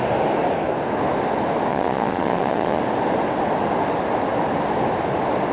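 Fast mountain river rushing over boulders in white-water rapids: a steady, full rush of water with no breaks.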